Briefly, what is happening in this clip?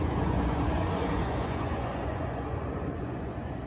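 Red JR West Kiha 40-series diesel railcars pulling away: diesel engines running and wheels on the rails, fading steadily as the train moves off.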